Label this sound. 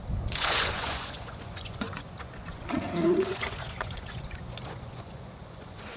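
water splash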